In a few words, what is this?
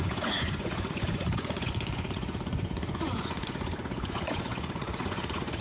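engine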